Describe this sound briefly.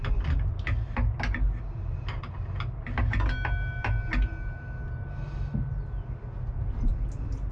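Ratchet or breaker-bar clicking as the crankshaft of a Mercruiser 4.3 V6 marine engine, freshly freed from seizure, is turned slowly by hand through a crank rotation adapter.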